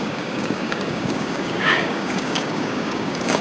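Steady rush of a shallow river running over rocks, with a few faint crunches of footsteps on river gravel.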